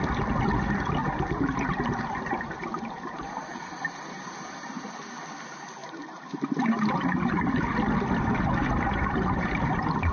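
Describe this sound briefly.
A scuba diver breathing through a regulator underwater: long stretches of exhaled bubbles gurgling past the housing alternate with shorter, high hissing inhales. There are about three full breaths.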